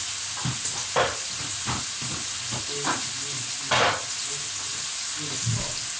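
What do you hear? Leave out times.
Diced carrots and potatoes sizzling steadily in oil in a frying pan.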